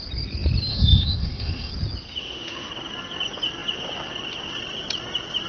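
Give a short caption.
Insects trilling in a forest.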